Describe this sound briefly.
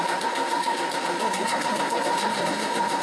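Brother computerised sewing machine stitching a buttonhole with its automatic buttonhole foot, starting up suddenly and running at a steady speed. It makes a fast, even needle rattle over a steady whine.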